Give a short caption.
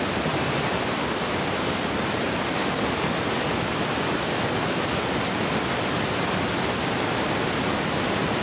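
Steady, even hiss of noise that does not change, with no other sound in it, typical of the blank soundtrack of a transferred old film.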